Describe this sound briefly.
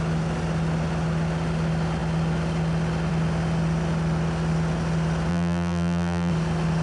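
John Deere tractor diesel engines and a trailed potato harvester running together while harvesting: a steady, loud engine drone with a strong low hum under the noise of the harvester's working machinery.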